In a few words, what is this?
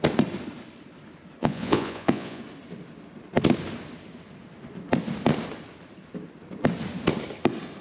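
firework cake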